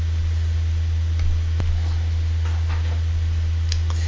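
Steady low electrical hum with a few faint, scattered clicks of a computer mouse.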